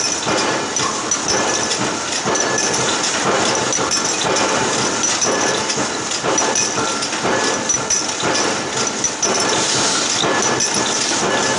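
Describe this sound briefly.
Automatic aluminium aerosol can trimming machine running: a continuous mechanical hiss with a regular clatter of metal knocks.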